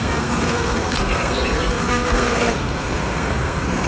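Honey bees buzzing faintly around an open hive, with a single small click about a second in.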